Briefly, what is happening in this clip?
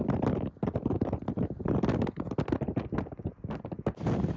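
Strong, gusty wind buffeting the microphone.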